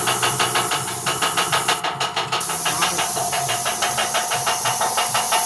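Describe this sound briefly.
Gravity-feed paint spray gun hissing as it sprays a van's body panel.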